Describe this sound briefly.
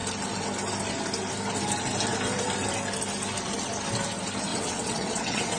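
Aquarium pump running, giving a steady rush of bubbling water with a low hum.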